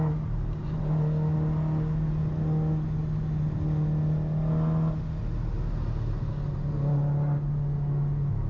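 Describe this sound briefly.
Golf 7R's turbocharged four-cylinder engine under way.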